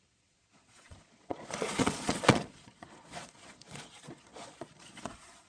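Plastic wrapping and cardboard packaging rustling and crinkling, starting about half a second in, loudest around one and a half to two and a half seconds in, then lighter crackles.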